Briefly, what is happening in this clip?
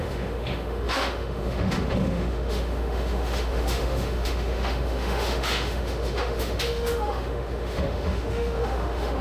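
Taiwan Railway EMU800 electric multiple unit heard from its driver's cab: a steady low running hum with scattered sharp clicks as it rolls over rail joints and points.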